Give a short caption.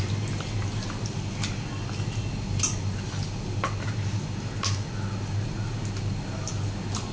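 Wet squelching and scattered light clicks of a hand rubbing thick masala paste into sea bass pieces in a steel bowl, over a steady low hum.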